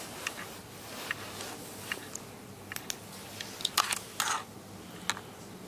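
Scattered small clicks and scrapes over a steady low hum, with the loudest, a sharp click, about four seconds in, followed by a brief scrape.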